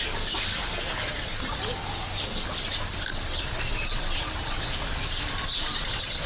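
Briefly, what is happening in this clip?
Birds chirping over a steady background, with scattered light clicks.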